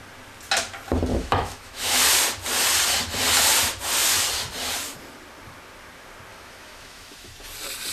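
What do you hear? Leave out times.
Wooden pieces and an electric hand planer in its jointer jig being handled on a plywood bench.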